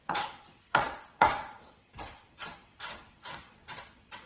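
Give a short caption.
Kitchen knife chopping diced carrots on a plastic cutting board.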